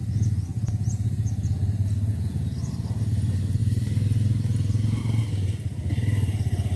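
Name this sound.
engine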